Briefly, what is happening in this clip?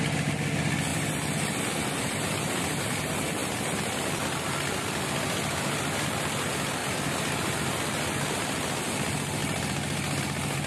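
Band sawmill cutting lengthwise through a large teak log: a steady, loud run of the blade rasping through the wood over the constant hum of the saw's drive.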